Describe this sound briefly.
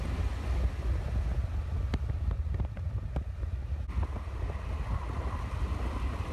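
Road and engine noise inside a moving vehicle.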